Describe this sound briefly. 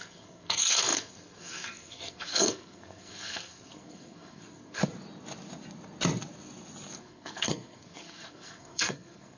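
Metal spade scraping into and turning over a pile of dry soil mixed with chopped straw, dry-mixing it for mud.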